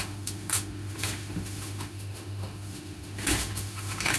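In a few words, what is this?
slime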